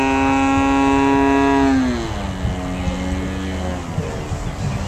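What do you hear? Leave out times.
Engine and propeller of a 106-inch radio-controlled Piper Cub model plane flying overhead: a steady buzz with a stack of even tones.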